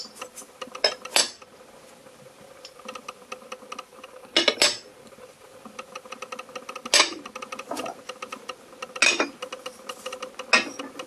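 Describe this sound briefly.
Cast copper and brass coins and bars clinking as they are handled and set down.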